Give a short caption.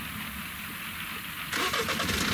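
ROPA Maus 5 sugar beet cleaning loader at work: its diesel engine drones steadily.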